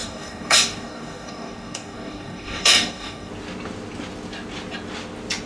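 A metal spoon clinks twice against a stainless steel mixing bowl while a chopped salad is tossed, once about a second in and again near three seconds. A steady low hum sits underneath.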